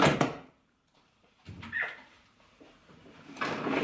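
Kitchen cupboard doors being handled: a knock with a short clatter at the start, another knock about two seconds in, then rustling as a wall cabinet is opened near the end.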